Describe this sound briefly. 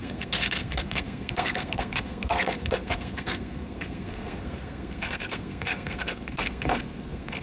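Felt-tip marker writing on paper, in short scratchy strokes with pauses between numbers.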